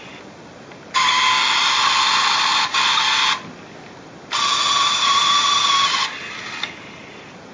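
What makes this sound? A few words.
movie camera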